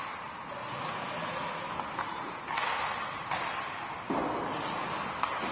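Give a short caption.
Hockey play in a rink: sharp stick and puck knocks.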